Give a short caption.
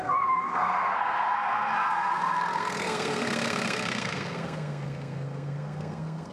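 Volkswagen Jetta's tyres squealing as the car slides through a hard evasive turn.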